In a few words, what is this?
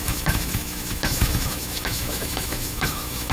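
writing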